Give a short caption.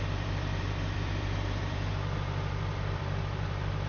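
Diesel engine of an old John Deere tractor running steadily under load while pulling a stubble plough, heard from inside the cab.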